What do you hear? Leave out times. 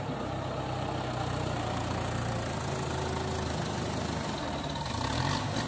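Kubota M95 farm tractor's diesel engine working under load as it pulls a rotary tiller through heavy mud, its pitch rising and falling as the throttle changes.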